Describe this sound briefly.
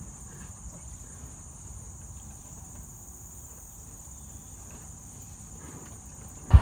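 Steady high-pitched trilling of insects in the grass, with a faint low rumble beneath.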